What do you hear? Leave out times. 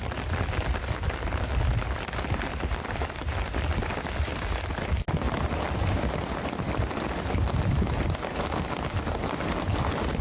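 Steady rain falling, a dense even hiss of drops.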